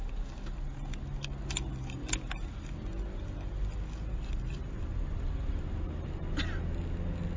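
Steady low engine and road rumble of a car heard from inside the cabin, with a few sharp clicks about one and a half and two and a half seconds in.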